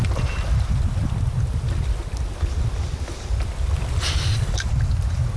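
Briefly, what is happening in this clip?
Wind buffeting the microphone of a camera mounted on a canoe, with water lapping against the hull on a choppy lake.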